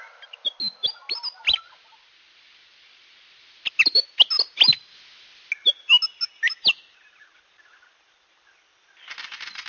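Bird chirps: three clusters of short, sharp, quickly falling whistled notes a couple of seconds apart. Near the end a fast, even shaker-like rattle starts up.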